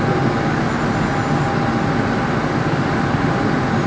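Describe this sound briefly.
MBTA Green Line light-rail car running between stops, heard from inside the car.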